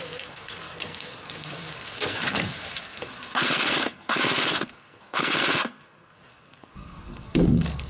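Three short full-auto bursts from a nearby airsoft gun, each about half a second long, coming a little past the middle, after a run of scattered sharp clicks. A single dull thump near the end.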